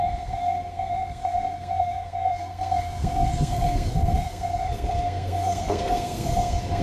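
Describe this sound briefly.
Level-crossing warning bell ringing in a fast, steady ding-ding. A train runs past the crossing.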